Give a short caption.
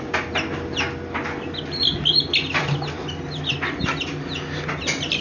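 Young chicks peeping in short, high chirps among brief rustling and scuffling sounds as the birds are handled.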